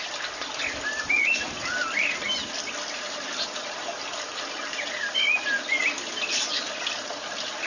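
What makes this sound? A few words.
songbird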